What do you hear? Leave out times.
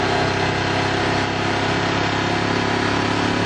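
Sports motorcycle engine heard from a tank-mounted camera while riding, its revs rising and falling through the bends, under a steady rush of wind noise.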